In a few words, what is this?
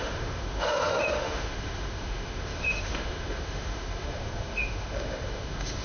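breathing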